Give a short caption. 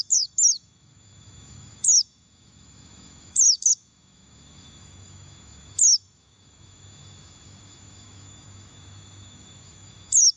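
Pleci buxtoni white-eye calling.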